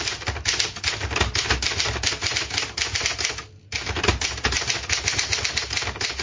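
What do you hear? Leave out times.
1958 Adler Special manual typewriter being typed on.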